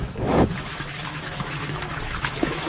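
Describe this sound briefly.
Water splashing and sloshing in a stock tank as a black bear moves about in it, with a stream of water trickling into the tank.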